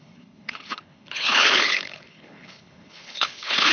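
Handheld cordless power saw cutting bamboo poles in two short bursts of under a second each, the motor speeding up and winding down with each cut. A sharp click comes shortly before each burst.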